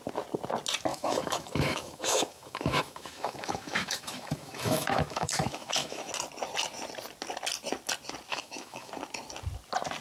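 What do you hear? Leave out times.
Close-miked mukbang eating of braised pork belly: wet chewing and biting with irregular mouth smacks and clicks, louder in a couple of spells.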